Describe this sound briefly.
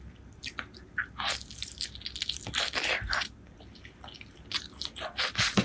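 Close-miked eating sounds: crisp, crunching bites of fresh cucumber and wet chewing, repeated irregularly.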